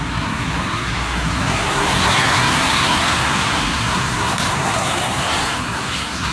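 A car passing on a wet road: its tyre hiss swells up over a couple of seconds and fades away by about six seconds in.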